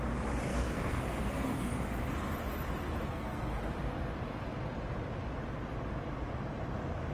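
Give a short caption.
Two-car Tatra T3SUCS tram set running along the street rails.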